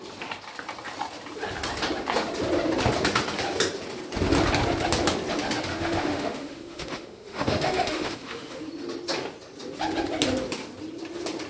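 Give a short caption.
A loft full of domestic high-flying pigeons cooing continuously, many birds overlapping in a low warbling murmur.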